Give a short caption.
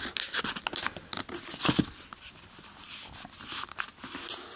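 A5 copy paper rustling and crinkling as it is folded and pressed into creases by hand, in uneven bursts with short sharp clicks and a few brief pauses.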